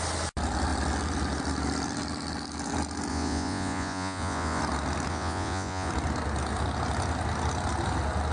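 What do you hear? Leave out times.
Supercharged 440 big-block V8 of a Plymouth Satellite running with a deep, steady rumble.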